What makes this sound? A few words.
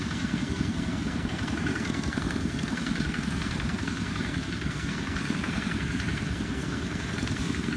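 engine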